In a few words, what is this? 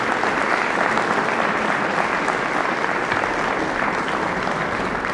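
audience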